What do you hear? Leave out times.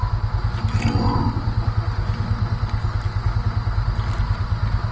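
Two electric stand fans running: a steady low hum with a fast, even flutter.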